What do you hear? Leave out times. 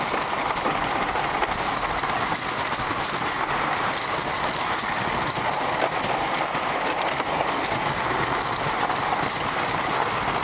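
S&S Power wooden roller coaster train running at speed along its wooden track, heard from the front seat: a loud, steady rush of wheel noise.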